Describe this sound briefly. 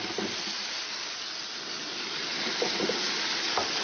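Fried tofu in three-cup sauce sizzling steadily in a pan over low heat as the sauce reduces, with a few light clicks.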